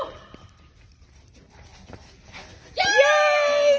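A woman lets out a loud, long, high-pitched cheer about three seconds in, the celebration of a successful run.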